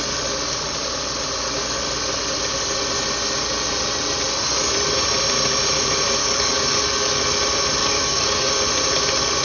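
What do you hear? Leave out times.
Singer Model 413 Stylist sewing machine running at a steady speed to wind a bobbin, its bobbin-winder spindle driven by the rubber friction ring pressed against the hand wheel. The motor sound holds steady without a break.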